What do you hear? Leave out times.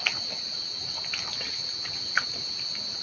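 Crickets chirring steadily at a high pitch, with scattered sharp clicks and taps as rice is mixed by hand in a steel bowl.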